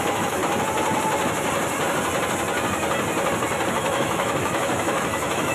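Indian procession brass band's marching bass drums beating a fast, dense rhythm, with a faint held brass note underneath.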